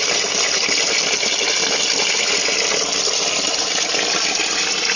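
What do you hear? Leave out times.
Water from a natural spring gushing and pouring steadily, a constant rushing splash.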